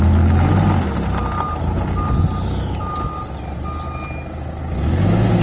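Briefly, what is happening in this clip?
Hyster H1.8FT LPG forklift reversing.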